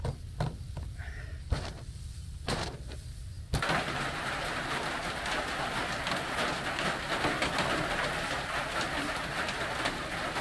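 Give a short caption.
A few sharp knocks as a tent stake is set into the ground.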